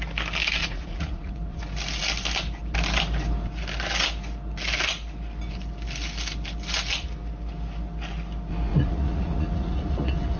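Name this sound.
cabbage leaves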